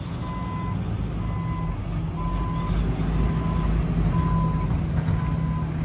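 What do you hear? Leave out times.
Freightliner SD122 quad-axle dump truck's diesel engine running as the truck maneuvers.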